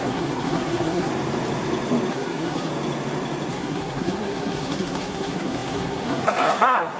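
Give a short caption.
Cabin noise inside a 2004 MCI D4500CL coach under way.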